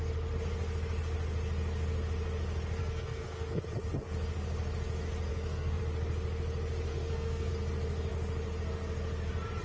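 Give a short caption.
A canal boat's engine running steadily at low revs, heard from on board the moving boat.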